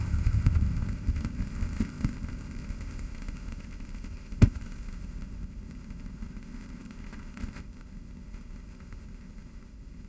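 Improvised experimental sound piece played from a graphic score: a dense, low noise that fades gradually, broken by two sharp clicks about four and a half and seven and a half seconds in.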